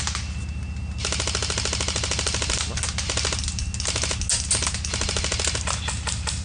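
Airsoft guns firing on full auto: a fast, unbroken stream of shots with sharper separate cracks on top, starting abruptly just before and running on without a pause.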